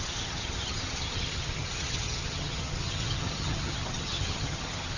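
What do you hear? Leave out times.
Street traffic ambience: cars driving slowly through a rain-wet intersection.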